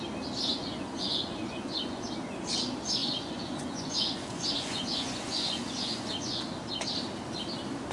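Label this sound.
bird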